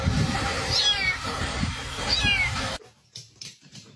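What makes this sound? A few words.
cat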